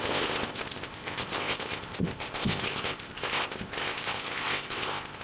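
A clear plastic bag crinkling and rustling continuously as a camcorder is worked out of it by hand, with two soft thumps about two and two and a half seconds in.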